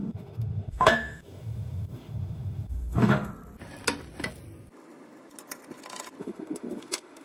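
Kitchenware clanking: two sharp metallic knocks with a brief ring, about a half and three seconds in, then a scatter of lighter clicks and taps.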